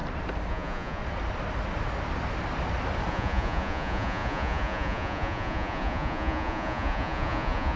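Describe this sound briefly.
Steady wind rumble on a handlebar-mounted camera's microphone, with tyre noise from an e-bike rolling along a tarmac path.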